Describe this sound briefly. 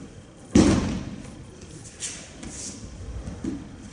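Aikido partners taking breakfalls on the tatami mat.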